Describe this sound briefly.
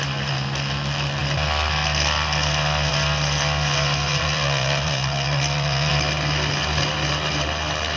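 Small cordless rotary tool running steadily with a white grinding-stone bit, abrading paint off the metal film rails of an Olympus Pen EE-3 camera body down to bare metal.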